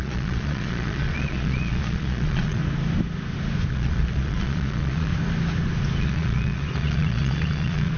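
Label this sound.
boat motor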